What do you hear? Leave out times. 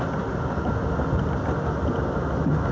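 R62A subway car running at speed on an elevated line, heard from inside the car: a steady rumble of wheels on rails and running gear.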